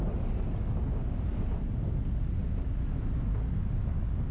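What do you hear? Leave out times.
Steady engine and road noise from a car on the move, heavy in the low end.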